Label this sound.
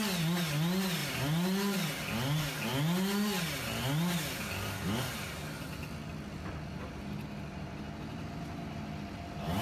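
chainsaw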